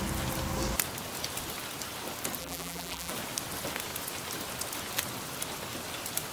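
The waltz's final keyboard chord holds for about a second and cuts off. After it comes a faint ambience track: a soft hiss with scattered small clicks, like rain or a crackling fire.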